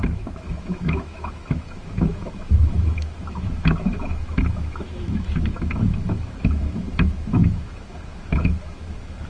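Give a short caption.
Small waves slapping and knocking against a small wooden sailboat's hull under way.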